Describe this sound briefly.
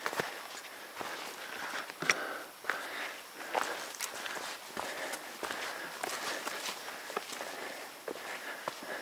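Footsteps of a hiker walking down a rocky dirt trail: irregular crunches and scuffs of boots on stone, grit and forest litter.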